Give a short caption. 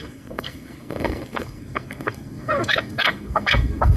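Chukar partridges calling.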